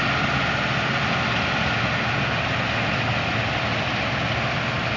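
New Holland combine harvester running steadily as it cuts and threshes wheat: the constant drone of its diesel engine and working machinery.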